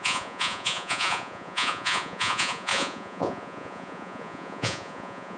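Typing on a computer keyboard: a quick run of keystrokes entering the router's IP address into a browser, then a pause and two single keypresses, the last about four and a half seconds in.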